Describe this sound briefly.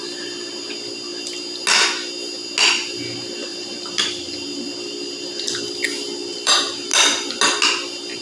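Metal spoon clinking and scraping against a plate, about eight sharp clicks with a short ring.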